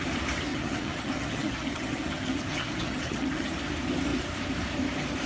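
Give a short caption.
Running aquarium's circulating water splashing and trickling steadily, with a faint steady hum underneath.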